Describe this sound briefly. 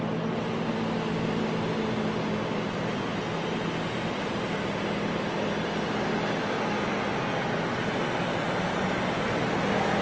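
McCormick X8.760 tractor's diesel engine running steadily as it hauls a loaded Penta DB40 silage trailer, growing gradually louder as it approaches.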